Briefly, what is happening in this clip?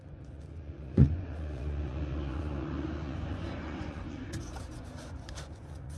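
Hands working over canvas and cardboard.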